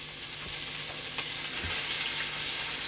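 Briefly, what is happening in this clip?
Raw ground beef sizzling in hot cooking oil in a frying pan: a steady frying hiss, with light scrapes and taps of a wooden spatula breaking up the meat.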